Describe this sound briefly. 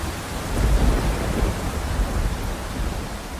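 Thunderstorm.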